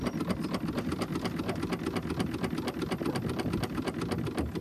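Blackstaff steeple compound steam engine running steadily, its valve gear and exhaust beating in a rapid, even ticking rhythm over a steady low rumble.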